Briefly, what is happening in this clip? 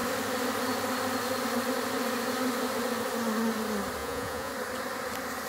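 Many honeybees buzzing as they fly in and out of and around a hive entrance: a steady hum from the busy colony bringing in pollen.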